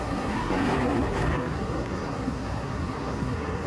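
Toy rocket-launcher truck being moved and run: a steady noisy sound with a faint hum, swelling slightly about a second in.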